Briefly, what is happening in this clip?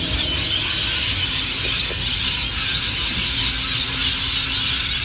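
A large flock of birds in the trees screeching and chattering all at once in a dense, unbroken din.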